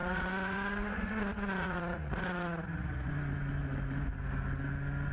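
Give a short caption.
IAME Parilla 125cc KZ shifter kart's two-stroke engine heard on board at racing speed. It revs up and falls back over and over as the kart accelerates out of corners and brakes into the next.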